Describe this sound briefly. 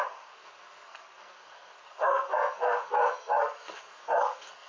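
A dog barking repeatedly, in irregular runs of one to five short barks with pauses between.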